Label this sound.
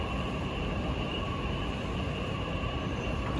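electric train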